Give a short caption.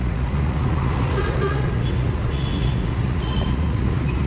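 Suzuki GSX-R150's single-cylinder engine running as the bike rides through dense city traffic, under a steady low rumble of road noise.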